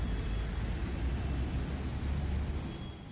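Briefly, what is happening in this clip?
Field sound of monsoon rain and water.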